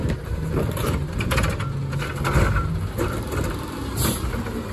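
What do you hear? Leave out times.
Garbage truck engine running, speeding up for stretches, with repeated sharp clanks and knocks throughout.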